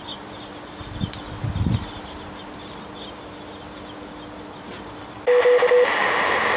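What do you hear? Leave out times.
Clicks and knocks of battery leads being fixed to a lead-acid battery's terminals.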